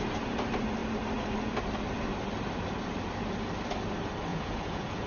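Steady engine and tyre noise heard from inside a car's cabin as it drives slowly, with a few faint clicks.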